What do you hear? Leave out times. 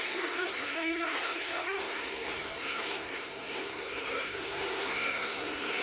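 Several nitro-engined radio-controlled race cars running on the track, their small glow-fuel engines buzzing and revving, the overlapping pitches rising and falling continually as the cars accelerate and brake.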